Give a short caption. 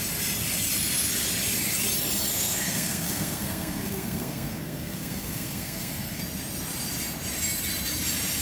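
Freight cars of a CN train rolling past on a curve: a steady rumble of steel wheels on rail.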